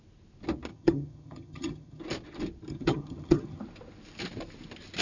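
A run of irregular clicks, rattles and knocks, starting about half a second in and ending in a louder knock: handling noise inside a parked car.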